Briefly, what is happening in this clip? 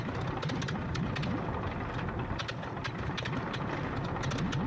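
Rolls-Royce Griffon V12 of a Spitfire running on the ground with the propeller turning, first at a steady idle.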